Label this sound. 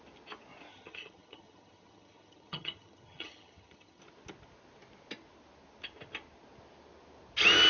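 power drill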